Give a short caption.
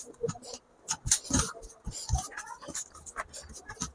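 Eating sounds of rice and egg curry eaten by hand: many small, irregular wet clicks and smacks of chewing and of fingers squishing rice in the curry against a steel thali.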